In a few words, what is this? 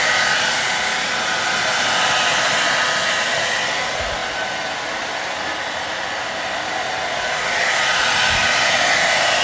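hair dryer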